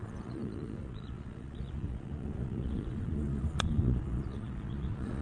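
A golf iron strikes the ball on a short pitch shot: one sharp click about three and a half seconds in, over a steady low outdoor rumble.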